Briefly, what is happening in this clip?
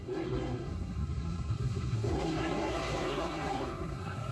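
Air horn of a Florida East Coast GE ES44C4 diesel locomotive sounding the grade-crossing signal in four blasts: long, two shorter, long.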